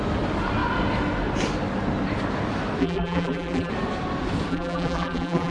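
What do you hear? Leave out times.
Indoor shopping-mall ambience: a steady low rumble with a faint hum, distant voices of passers-by and a few light clicks.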